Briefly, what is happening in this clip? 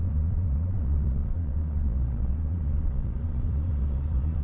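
Steady road noise inside a moving car's cabin: the low rumble of engine and tyres on wet tarmac.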